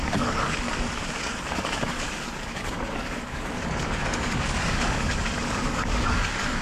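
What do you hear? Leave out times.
Wind buffeting a helmet-mounted action camera's microphone, mixed with the rumble of mountain bike tyres rolling over a dirt trail, with a steady low hum underneath. The noise swells and eases with speed.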